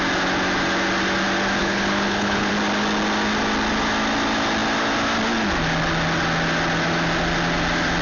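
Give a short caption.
A Formula LGB F4 single-seater racing car's engine running hard, heard onboard.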